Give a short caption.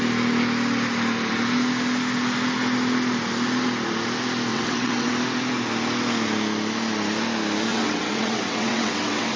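Light/limited pro stock pulling tractor on a John Deere 4430 chassis, its diesel engine running flat out under heavy load while dragging the pulling sled.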